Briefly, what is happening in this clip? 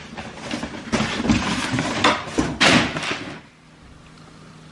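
Sneakers and a cardboard shoe box being handled.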